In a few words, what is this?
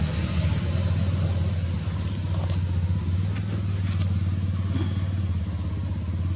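vehicle engine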